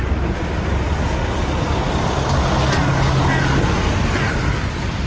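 Road traffic with a steady low rumble of vehicles. An engine hum swells in the middle and drops away just before four seconds in.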